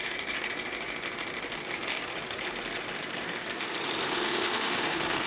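Electric hand mixer running steadily, its wire beaters whisking whipping cream and sugar in a glass bowl; the motor gets slightly louder about three and a half seconds in.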